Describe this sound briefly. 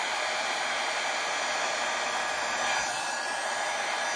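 Hair dryer running steadily, blowing air across wet acrylic paint.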